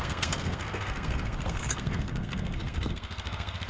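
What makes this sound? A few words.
ATV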